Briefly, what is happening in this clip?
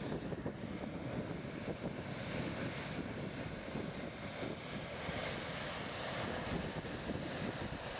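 Radio-controlled model jet's engine whining on the ground.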